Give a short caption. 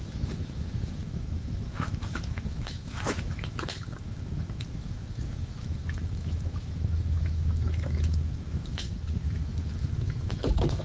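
Wood campfire crackling.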